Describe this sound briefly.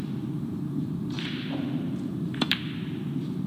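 Snooker balls and cue.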